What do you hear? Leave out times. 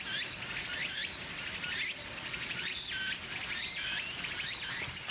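Cicadas calling.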